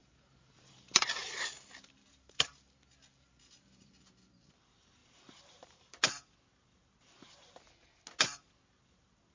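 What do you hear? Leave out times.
Hard wheels rolling and scraping on concrete, with several sharp clacks of a stunt scooter and a skateboard landing and striking the ground.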